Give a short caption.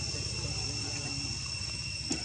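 Insects chirring steadily in two even, high-pitched tones.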